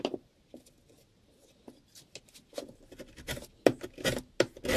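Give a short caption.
Small wooden pieces handled and rubbed on a wooden workbench.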